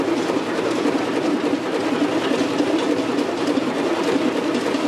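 Large three-cylinder hot-bulb engine running, a loud, steady mechanical clatter.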